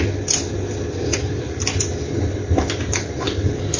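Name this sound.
kitchen handling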